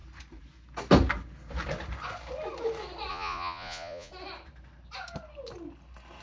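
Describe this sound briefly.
Dried basil salt being scraped off a metal baking sheet and poured through a plastic funnel into a glass jar.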